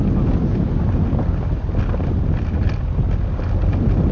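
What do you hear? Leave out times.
Car driving fast along a gravel road: steady engine and tyre rumble under heavy wind noise on the microphone.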